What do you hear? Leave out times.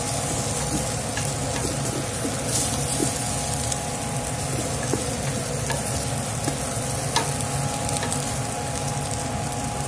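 Noodles sizzling as they are stir-fried in a hot metal pan, the spatula scraping and clicking against the pan as they are tossed. A steady low hum runs underneath.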